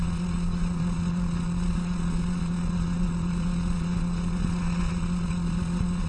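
Steady low electrical hum, a single unchanging tone, with a faint hiss behind it.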